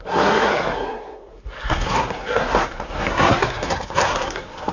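A long breathy exhale, then footsteps crunching and scraping on the loose rock floor of a mine tunnel, with scattered small knocks.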